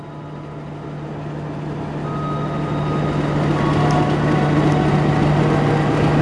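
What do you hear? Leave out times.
GE CC206 diesel-electric locomotive running with a steady drone.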